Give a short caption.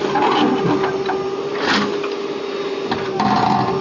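JCB 3DX backhoe loader's diesel engine running steadily at working speed with a constant whine, its pitch dipping briefly a few times. Scattered clanks and scrapes come from the backhoe bucket digging into the soil bank.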